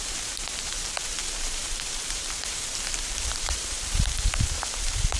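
Steady rain: a soft even hiss with scattered sharp ticks of raindrops landing close by, and low bumps of handling noise in the second half.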